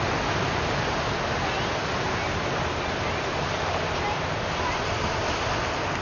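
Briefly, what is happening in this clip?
Steady rushing noise of ocean surf breaking, with a low rumble of wind on the microphone.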